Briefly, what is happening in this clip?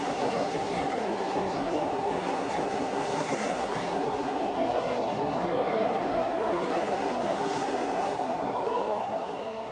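Seoul Subway Line 2 electric train passing close by on a railway bridge.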